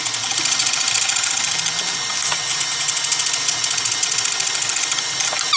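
Scissors cutting along the lines of a paper sewing pattern: a quick, even run of small snipping clicks and paper rustle, with a short pause about a third of the way in and two sharper clicks near the end.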